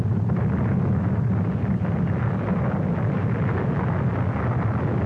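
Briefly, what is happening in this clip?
Heavy, steady rumble of a Vanguard rocket's engine and fireball as the rocket loses thrust just off the pad and explodes. It starts abruptly and holds at one level, with no single blast standing out.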